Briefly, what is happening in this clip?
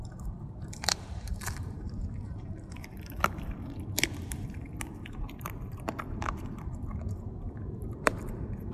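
A dog chewing dried duck bones.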